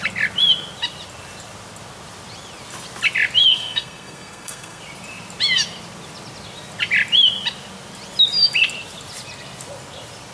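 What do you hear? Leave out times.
Gray catbird singing.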